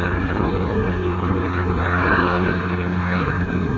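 Helicopter flying overhead at a distance, a steady low drone that swells slightly partway through.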